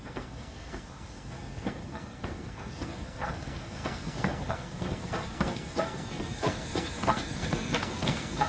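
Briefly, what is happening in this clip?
Steam-hauled goods train moving slowly: a steady run of clicks and clanks from the wagon wheels and couplings, with steam hissing.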